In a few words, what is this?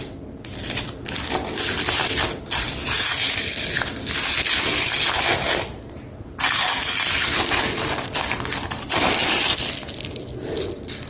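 wrapper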